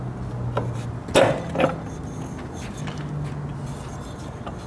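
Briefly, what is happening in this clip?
Metal parts and hand tools clinking and knocking as a belt primary drive is assembled.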